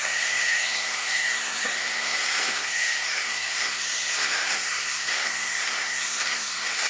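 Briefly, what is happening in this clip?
Electric beard trimmer buzzing steadily as it cuts through a full beard.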